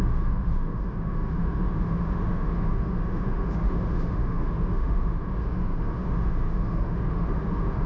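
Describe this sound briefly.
Car driving with a steady low rumble of engine and tyre noise.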